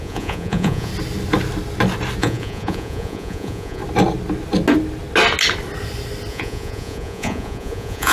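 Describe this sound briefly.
Scattered clicks, taps and knocks of hand tools and fittings being handled on a water heater's Honeywell gas control valve.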